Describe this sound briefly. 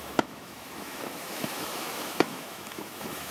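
Aerial firework shells bursting.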